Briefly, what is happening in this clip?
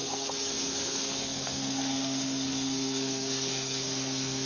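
Steady outdoor background: a low, even hum under a faint high hiss, with a few soft clicks.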